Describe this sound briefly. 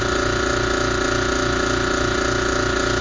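A motor-driven machine runs steadily with a fast low pulsing and a few held tones.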